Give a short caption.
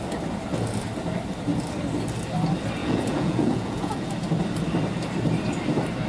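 JR Kobe Line rapid electric train running at speed, heard from inside the front car: a steady low rumble of wheels and running gear, with scattered clicks over the rails.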